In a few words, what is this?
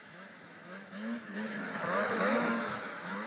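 snowmobile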